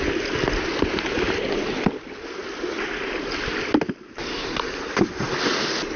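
Steady rush of a shallow, fast-flowing stream, with several sharp knocks scattered through it and a brief dropout about three and a half seconds in.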